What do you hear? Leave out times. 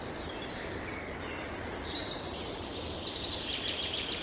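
Songbirds singing.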